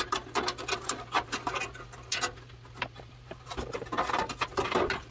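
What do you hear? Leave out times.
Hand tools working on a tin metal dollhouse: pliers and scissors click, tap and scrape against the sheet-metal roof and gable. The handling comes in scattered small clicks.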